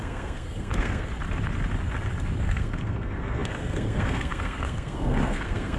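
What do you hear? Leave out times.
Wind rushing over an action camera's microphone on a mountain bike riding down dirt singletrack.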